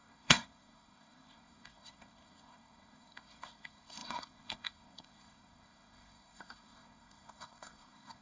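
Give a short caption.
A plastic CD case being handled and opened.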